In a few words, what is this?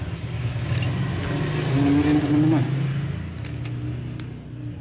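motor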